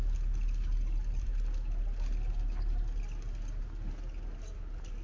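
Street market ambience: a steady low rumble under a background of noise, with a thin high-pitched whine throughout, growing a little quieter about four seconds in.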